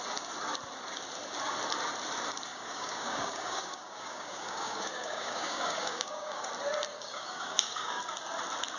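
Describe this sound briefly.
Steady rain falling on trees and roofing, a dense even hiss of drops with single drop hits standing out here and there.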